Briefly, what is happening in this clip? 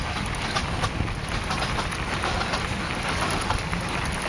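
Steady wind rushing over the microphone with a low rumble from a moving vehicle, dotted with small ticks as its tyres roll over a gravel road.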